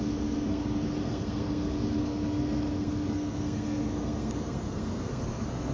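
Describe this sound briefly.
Steady drone of a ship's engine under way, heard on board.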